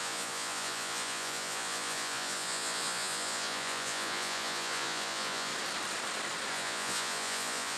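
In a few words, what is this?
rain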